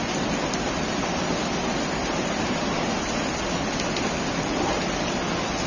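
Steady rain falling, an even hiss with a few sharp ticks of drops.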